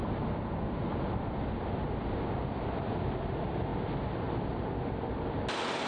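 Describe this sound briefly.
Loud, steady rushing noise of a moving vehicle.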